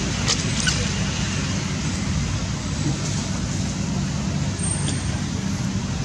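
Steady low rumble of a running motor vehicle engine, with a few faint sharp clicks about half a second and a second in.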